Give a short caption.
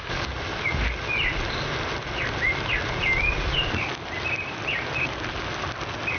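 Spicy seafood hot pot boiling in a foil-lined pan over a portable gas burner: a steady bubbling hiss with clusters of short high-pitched pops.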